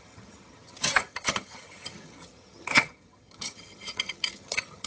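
Metallic clicks and taps of multimeter probe tips touched against the MOSFETs' metal tabs on a circuit board: a louder click about a second in and another about three seconds in, then a quick run of lighter ticks.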